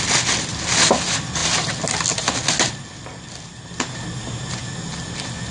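Thin plastic carrier bags rustling and crinkling as a cardboard food box is pulled out and handled, with a run of sharp clicks and snaps. The rustling stops about two and a half seconds in, leaving one light tap against quiet room tone.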